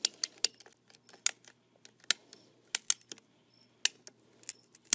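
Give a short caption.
Hand-held PVC pipe cutter clicking as its handles are squeezed again and again to cut through a PVC pipe.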